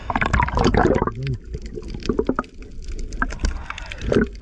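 Seawater splashing and sloshing against a camera at the surface while a gill net is hauled. About a second in it turns muffled as the camera goes under, leaving underwater bubbling with scattered knocks and clicks.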